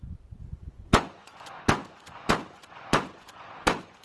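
Smith & Wesson 3000 12-gauge pump shotgun fired five times in quick succession with low-recoil buckshot, the shots about two-thirds of a second apart. Lighter clacks of the pump action being worked come between the shots.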